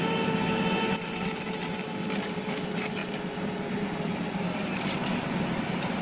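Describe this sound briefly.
A CO2 laser marking machine running with a steady hum made of several tones.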